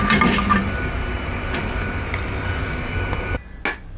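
Spatula knocking and scraping against a small nonstick frying pan as toasting bread is moved, several sharp knocks in the first second over a steady hiss. The hiss stops abruptly near the end and a single sharp tap follows.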